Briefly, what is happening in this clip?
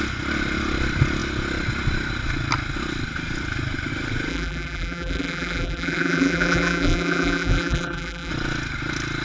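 Dirt bike engine heard from onboard the bike while riding a rough trail, rising and falling with the throttle, with rattles and knocks from the bike over bumps.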